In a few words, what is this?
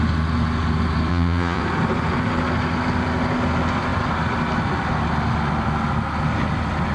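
diesel locomotive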